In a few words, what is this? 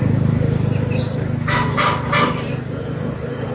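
honeybees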